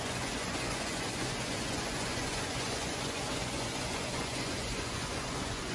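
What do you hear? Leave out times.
An automatic car wash spraying water and scrubbing over a car, heard from inside the cabin.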